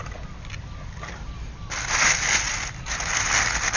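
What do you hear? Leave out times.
A few faint clicks.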